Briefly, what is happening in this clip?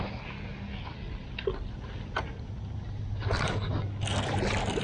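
Low steady hum of a small boat's electric trolling motor, with water sloshing and a few knocks and clicks from gear in the jon boat.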